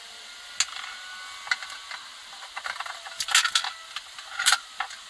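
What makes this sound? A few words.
cordless drill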